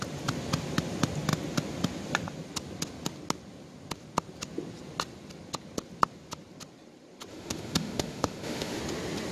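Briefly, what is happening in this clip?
Wooden pestle pounding chilies, garlic and salt in a wooden mortar.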